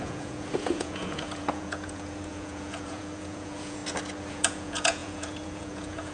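A few scattered, light clicks and taps of small metal parts being handled and fitted as the front-wheel ABS sensor of a Kawasaki Versys 650 is put back on, over a steady hum.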